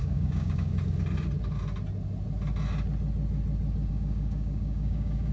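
Off-road vehicle engine running steadily, with two brief noises over it, about a half and two and a half seconds in.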